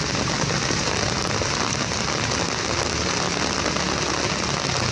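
Steady rain falling, an even hiss with a fine patter of drops.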